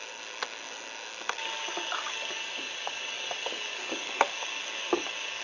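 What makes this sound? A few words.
background hiss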